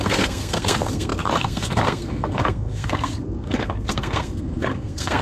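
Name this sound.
footsteps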